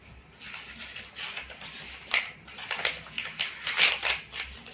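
A sheet of paper being folded and creased by hand into a paper boat: faint rustling and crinkling, with a sharper crackle about two seconds in.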